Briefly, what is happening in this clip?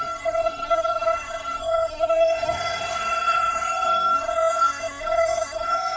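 Federal Signal 2001 DC rotating electromechanical warning siren sounding a steady single tone at full speed.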